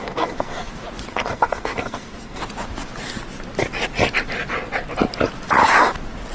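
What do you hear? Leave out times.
A dog panting as it plays and runs about.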